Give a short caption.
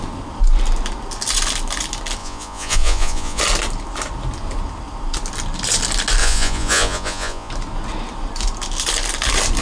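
Foil trading-card pack wrappers being torn open and crinkled, faint, in repeated short bursts.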